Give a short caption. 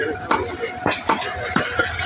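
Cleavers chopping goat meat and bone on wooden stump chopping blocks: about a dozen sharp, irregular strikes from two butchers working at once.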